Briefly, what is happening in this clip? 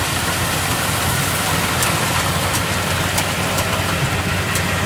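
Yanmar YH850 combine harvester's diesel engine and threshing machinery running steadily while it cuts rice, growing a little louder as it comes closer.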